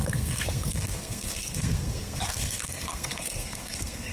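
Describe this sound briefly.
Hands digging and squelching in wet mud and shallow puddle water.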